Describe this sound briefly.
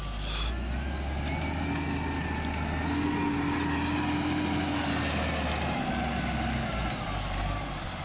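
Massey Ferguson 6465 tractor's diesel engine pulling a plough through a field.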